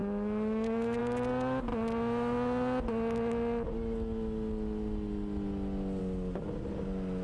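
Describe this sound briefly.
Kawasaki Ninja H2's supercharged inline-four engine running under way, its note rising and falling with the throttle.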